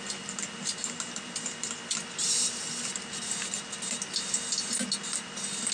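Metal spoon and fork clinking and scraping against ceramic bowls while eating. Faint, irregular small clicks, with a short scrape about two and a half seconds in and a sharper clink about five seconds in.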